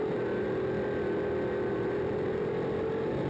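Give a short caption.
Crate modified race car's V8 crate engine heard from inside the cockpit, running hard at racing speed.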